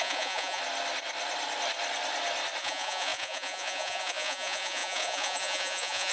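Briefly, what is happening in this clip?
Mini lathe running while a large twist drill in the tailstock drills into a spinning 50 mm cast iron bar: a steady whine from the machine mixed with the scraping noise of the cut.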